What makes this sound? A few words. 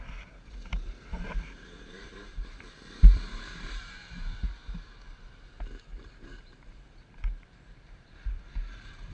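dirt bike engine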